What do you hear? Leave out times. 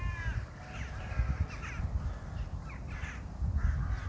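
A flock of crows cawing, many short harsh calls repeating and overlapping.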